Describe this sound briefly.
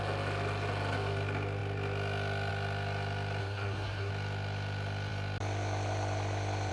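Single-serve pod coffee machine brewing: a couple of clicks.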